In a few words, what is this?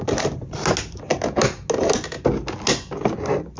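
toy packaging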